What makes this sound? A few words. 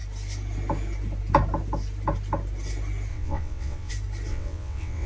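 dough handling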